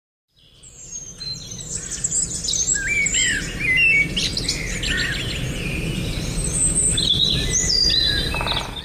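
Birds chirping and singing, many short calls overlapping over a faint outdoor background hiss. It starts after a second or so of silence and cuts off suddenly near the end.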